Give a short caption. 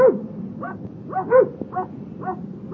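Small dog barking over and over in quick runs of short, high yaps, with brief pauses between runs.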